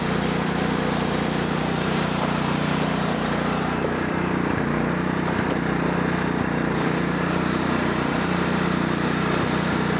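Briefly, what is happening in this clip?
A 1993 Sears Craftsman lawn tractor's 14 hp Kohler OHV engine running at a steady, unchanging speed as the tractor drives across an icy driveway.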